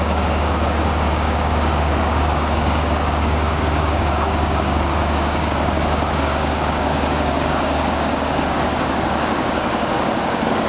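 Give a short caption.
Mack Super-Liner's V8 diesel and the other prime movers of a heavy-haulage push-pull combination pulling hard up a hill under an oversize load.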